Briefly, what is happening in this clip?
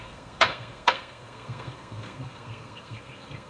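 Small claw hammers striking wood scraps and nails on a wooden deck.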